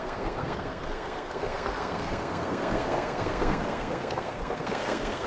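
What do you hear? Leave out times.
Sea water washing and lapping against rocks at the waterline, a steady wash with small swells rising and falling.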